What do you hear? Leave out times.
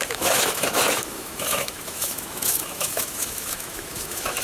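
Irregular crunching, clinking and scraping as a gloved hand handles a rusty metal tray of hot charcoal briquettes at a campfire.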